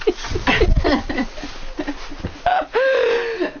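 A man laughing in short bursts, with rustling as he moves about a second in. Near the end comes a long drawn-out groan as he heaves himself up off the floor.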